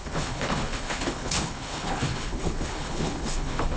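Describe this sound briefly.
Plastic wrapping crinkling and cardboard box flaps rustling and scraping as a new gas tank is unwrapped and lifted out of its box, with a few sharp knocks.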